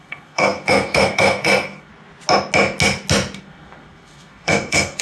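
Hammer striking a steel pin punch to drive the outer bearing race out of the top of a 1965 Toyota Land Cruiser FJ45's front steering knuckle. The blows come in three quick bursts of four or five, each with a bright metallic ring.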